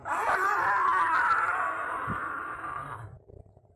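A loud, drawn-out cry lasting about three seconds, starting a moment in and cutting off a little before the end.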